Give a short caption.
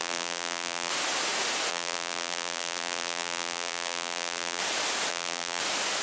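A waterfall cascading down rock ledges: a steady, unbroken rush of falling water.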